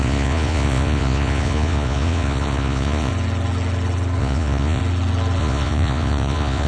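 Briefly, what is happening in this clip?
Robinson R22 Beta II helicopter running on the ground, its four-cylinder Lycoming piston engine and two-blade main rotor turning steadily.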